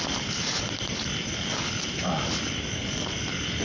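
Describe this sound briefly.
Night chorus of insects and frogs: a steady high-pitched trill.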